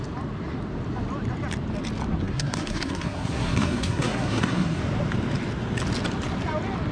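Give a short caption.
Sea surf breaking on rocks and wind buffeting the microphone in a steady rush.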